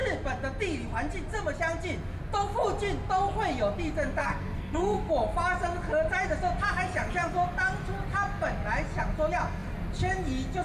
Chiang Kai-Shek Memorial Hall, Taipei City - speech
anti–nuclear power, Zoom H4n + Soundman OKM II
Zhongzheng District, Taipei City, Taiwan